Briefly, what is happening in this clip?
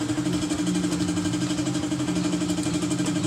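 A steady machine hum at one even pitch, like a motor or engine running.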